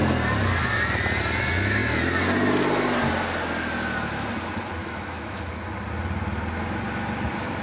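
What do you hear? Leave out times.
Off-road 4x4's engine revving up and down in several hard bursts as the vehicle works through deep mud.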